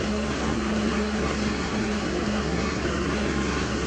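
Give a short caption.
Heavy diesel engine running steadily with an unchanging low hum.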